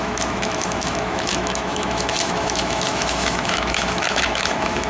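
Small plastic sachet crinkling and rustling as it is handled and squeezed out over a bowl of flour, in scattered light crackles that get busier near the end.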